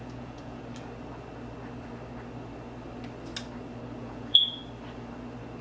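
Steady low hum with a few faint small clicks, and one short high-pitched beep about four and a half seconds in.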